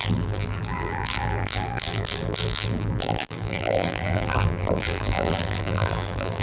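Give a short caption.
Knife peeling and cutting a Mangalore cucumber on a wooden board: a run of irregular sharp slicing clicks and taps.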